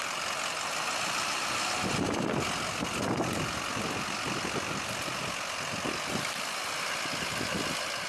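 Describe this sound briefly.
Golf cart running steadily as it drives over sandy ground.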